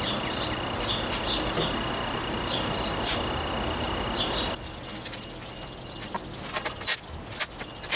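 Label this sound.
table saw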